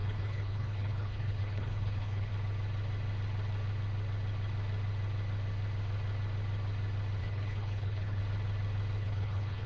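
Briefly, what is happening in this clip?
Kubota compact tractor's diesel engine idling steadily with a constant low drone.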